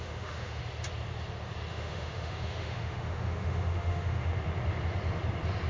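MARC MP36PH-3C passenger locomotive's 16-cylinder EMD 645 two-stroke diesel running as the train approaches, a low steady rumble that grows louder, stepping up about three and a half seconds in.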